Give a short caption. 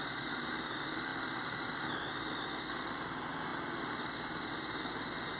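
Pampered Chef Flex Plus cordless power stick running at top speed on its food processor attachment, the coarse grating blade shredding a block of cheese fed down the chute.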